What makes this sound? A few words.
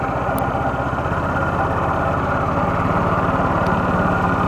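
boat motor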